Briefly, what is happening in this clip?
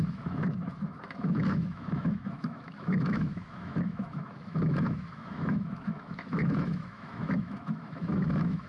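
Double sculling boat under way at a steady rowing rate.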